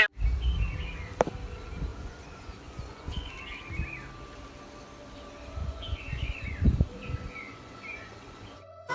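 Birds chirping in short, scattered calls over faint background ambience with an occasional low rumble.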